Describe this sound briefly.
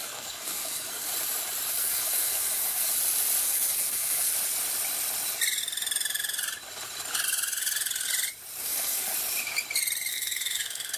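Logan metal lathe running, spinning a beech dowel with a steady whirr.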